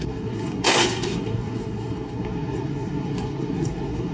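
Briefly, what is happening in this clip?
Knife work while butchering a whole chicken on a cutting board.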